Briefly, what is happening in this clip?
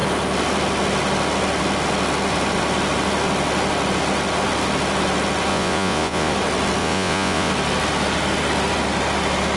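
John Deere 4230 tractor's six-cylinder diesel engine idling steadily, heard up close at the engine bay.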